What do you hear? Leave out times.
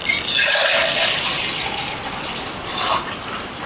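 Water being handled in a plastic water bottle.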